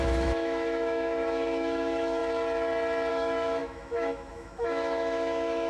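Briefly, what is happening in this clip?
Freight train cars rolling past with a steady low rumble.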